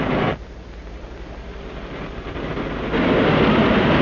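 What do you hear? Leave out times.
Steam locomotives running hard, a dense rushing train noise that swells and fades.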